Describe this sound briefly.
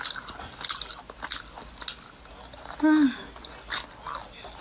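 Close-miked chewing of grilled pork belly: small wet clicks and smacks of the mouth.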